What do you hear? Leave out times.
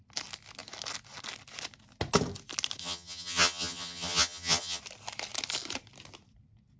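Foil wrapper of a 2022 Panini Capstone baseball card pack being ripped open and crinkled by hand.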